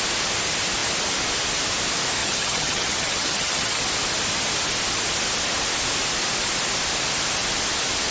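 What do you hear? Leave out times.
Radio receiver static from an RTL-SDR dongle running in SDR#, demodulating an empty 433.92 MHz channel in USB mode: a steady hiss, strongest in the high frequencies.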